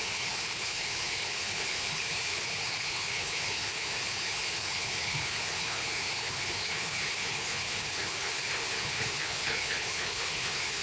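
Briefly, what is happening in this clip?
Jubilee-class steam locomotive 45699 'Galatea' standing in steam, giving off a steady, even hiss.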